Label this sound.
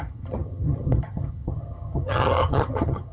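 hen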